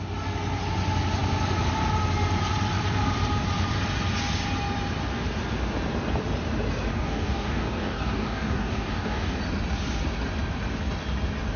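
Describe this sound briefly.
Nathan K5LLA five-chime air horn on a Union Pacific EMD SD70ACe sounding the grade-crossing signal.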